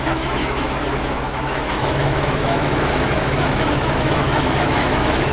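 Heavy construction machinery engine running steadily, low-pitched, growing louder about one and a half seconds in.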